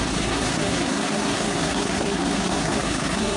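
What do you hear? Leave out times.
Piper PA-28-140's four-cylinder Lycoming engine idling, its propeller turning, a steady low engine sound.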